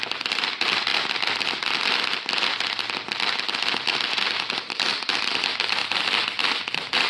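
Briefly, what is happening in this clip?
Ground fountain firework spraying sparks: a continuous hissing crackle.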